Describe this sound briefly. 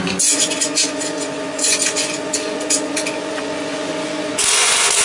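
Metalworking sounds: flat steel bar pieces and locking pliers clinking and scraping on a steel welding table.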